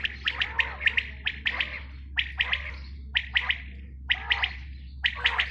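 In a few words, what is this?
quail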